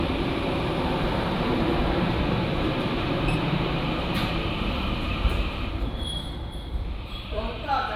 Tongluo Station, 苗栗縣銅鑼鄉 - walking in the Station
From the station platform to export direction